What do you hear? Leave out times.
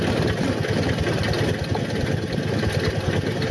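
Motorcycle engine running steadily while riding a dirt track, with a constant hiss of wind and road noise.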